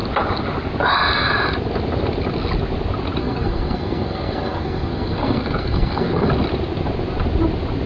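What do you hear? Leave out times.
Steady low rumble of wind and choppy sea around a small fishing boat.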